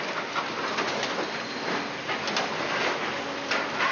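Doosan DX255LC-5 excavator's six-cylinder diesel running while its demolition grab works into a pile of broken stone and tile rubble, with repeated clattering and knocking of the debris.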